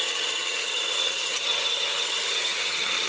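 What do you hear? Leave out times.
Electric sheep-shearing handpiece running steadily as it cuts through the fleece, with a steady high whine.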